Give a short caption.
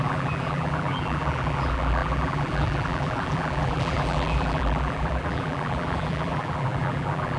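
EMD SD70ACe diesel locomotive leading a local freight, its engine a steady low rumble that grows gradually louder as the train approaches.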